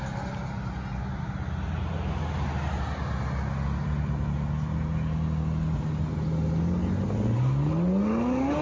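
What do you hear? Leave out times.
Sports car engine running low and steady as the car pulls out.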